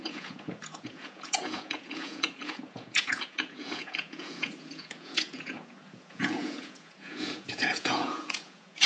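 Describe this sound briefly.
Close-miked mouth sounds of a man biting and chewing fresh fruit slices: dense, irregular clicks and smacks all through.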